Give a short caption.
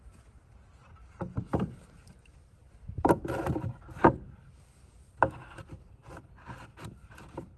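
Short cut pine boards being handled on a wooden deck: set down with irregular hollow knocks and slid and scraped against each other.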